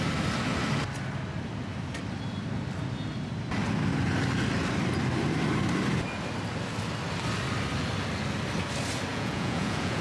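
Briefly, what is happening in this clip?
Steady street traffic noise.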